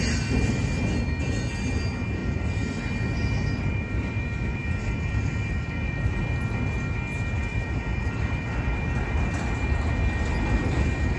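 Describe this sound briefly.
Mixed freight cars (boxcars, tank cars and autoracks) rolling past close by: a steady low rumble of steel wheels on rail, with a thin, high, steady wheel squeal held over it.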